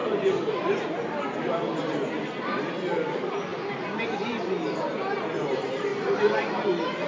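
Overlapping chatter of many children and adults in a busy indoor public space, a steady babble with no single voice standing out.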